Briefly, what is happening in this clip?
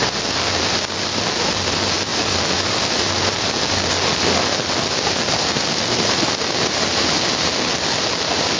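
Heavy rain falling on paved roads and roofs: a steady, dense hiss that stays even throughout.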